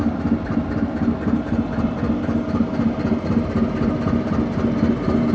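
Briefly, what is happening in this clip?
Metal lathe running as a cutter in the chuck cuts worm-gear teeth into the rim of a metal disc, with a fast, even cutting chatter over the steady machine hum.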